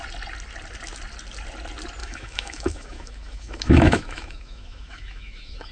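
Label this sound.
pouring water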